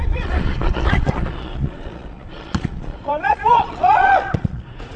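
Footballers shouting across the pitch over the wearer's running footsteps and a steady rumble of wind on the GoPro's microphone, with a single sharp knock about two and a half seconds in and loud calls in the second half.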